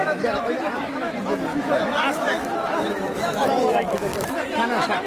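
Loud crowd chatter: many men's voices talking over one another at once.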